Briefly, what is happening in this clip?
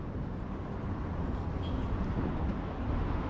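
Street traffic rumble.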